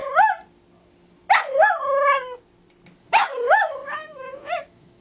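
Dachshund 'talking': three bouts of warbling, talk-like vocalizing, the pitch swooping up and down within each, the last bout the longest. The dog is demanding a toy that the other dog will not give up.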